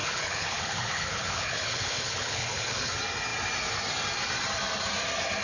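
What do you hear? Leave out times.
Vacuum cleaner running steadily, a continuous rush of air through its hose with a faint even motor whine.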